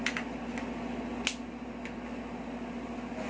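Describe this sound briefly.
Short, sharp plastic clicks, about half a dozen at irregular intervals, as the back case cover of a Vivo Y81i phone is pried off its clips by hand, over a steady low hum.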